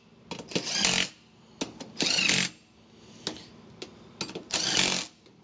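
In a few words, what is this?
impact driver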